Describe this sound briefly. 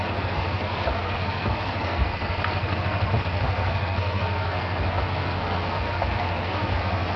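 A steady low hum under a constant hiss, with a few faint clicks: the background noise of the recording.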